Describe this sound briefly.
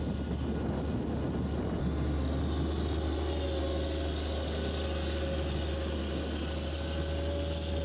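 Challenger TerraGator 8333 self-propelled slurry injector's diesel engine running steadily under load, with a high hiss or whine over it in the first part.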